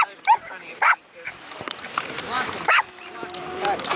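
A dog barking in short, sharp barks, three close together in the first second or so and one more about three seconds in.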